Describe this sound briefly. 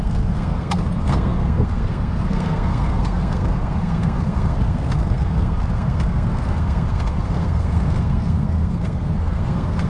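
Car driving: a steady low rumble of road and engine noise.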